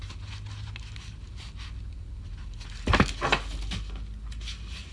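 Paper rustling as a picture book's pages are handled: a few short rustles about three seconds in, over a faint steady low hum.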